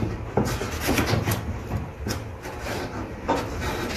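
Cardboard being pressed and rubbed against a rusty steel fender panel while a template is fitted to the inner brace: irregular light scraping and rustling with small clicks.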